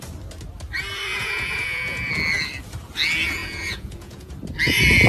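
Warthog squealing in distress while caught by a leopard: a long, high squeal lasting about two seconds, a short one after it, and another long squeal starting near the end, with scuffling noise underneath.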